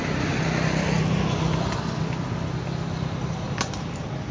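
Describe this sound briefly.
A motor vehicle passing by.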